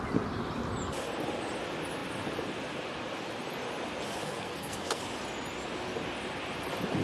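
Hot water being poured into the small brass boiler of a model steam engine: a soft steady hiss, with a few light clicks.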